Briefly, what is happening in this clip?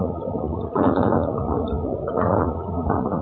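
A cat eating from a bowl right beside the microphone: irregular chewing clicks and crunches.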